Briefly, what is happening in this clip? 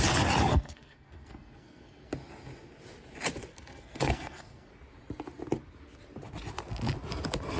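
Cardboard shipping box being handled and shifted.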